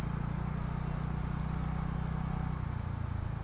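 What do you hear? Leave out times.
Vehicle engine running steadily at an even speed, a low hum that does not change.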